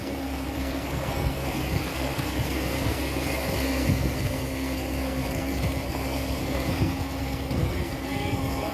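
Boat engine running steadily, a constant drone with a steady low hum, with wind buffeting the microphone.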